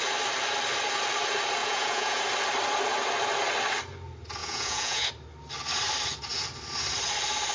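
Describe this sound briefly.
Diamond parting tool cutting straight into spinning wood on a mini wood lathe, making a steady scraping hiss as the tenon is cut down.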